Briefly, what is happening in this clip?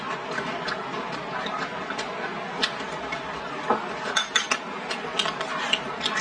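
Close-up eating sounds: chewing mouthfuls of stir-fried vegetables and pork, with frequent irregular sharp clicks of wooden chopsticks against the bowl.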